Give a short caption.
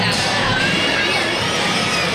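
Several basketballs bouncing on a hardwood gym floor during warm-ups, with many short strikes throughout, over crowd chatter echoing in a large gym.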